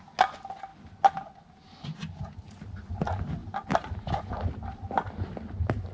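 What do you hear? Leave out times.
Footsteps on wet, gravelly ground mixed with scattered sharp cracks and knocks.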